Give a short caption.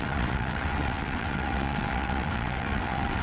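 Passenger train running at steady speed, heard from on board at its rear end: a constant rumble of wheels on rail with a faint steady whine above it.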